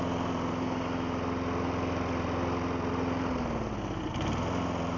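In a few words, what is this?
lawn mower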